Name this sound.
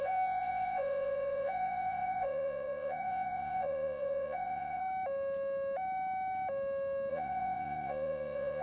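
level crossing alarm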